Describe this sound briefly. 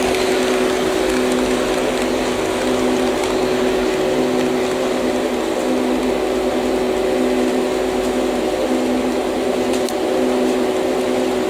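HO-gauge model train running at a constant speed around the layout: a steady mechanical hum made of a few unchanging tones.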